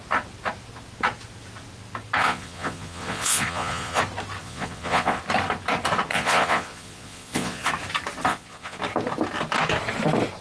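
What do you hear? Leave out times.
Irregular clicks and scrapes of a Phillips screwdriver turning a small screw in the plastic cover on the back of a CD changer's laser drive.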